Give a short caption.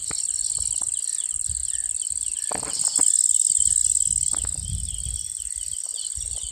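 Steady high-pitched chorus of insects.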